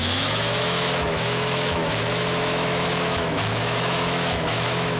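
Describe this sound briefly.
Lifted Jeep Grand Cherokee's engine revving hard under load as it climbs a steep, muddy slope.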